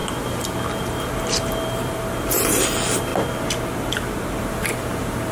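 King crab leg being handled and pulled apart by hand: soft scrapes and clicks of the shell, with a brief crackle about two and a half seconds in and a sharp click just after, over a low steady hum.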